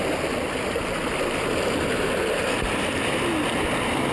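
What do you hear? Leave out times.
Small stream's water running steadily, an even rushing sound with no breaks.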